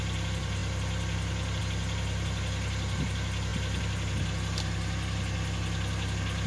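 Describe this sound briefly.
Pontiac Grand Am GT's exhaust idling steadily at the tailpipes, a low-pitched engine note.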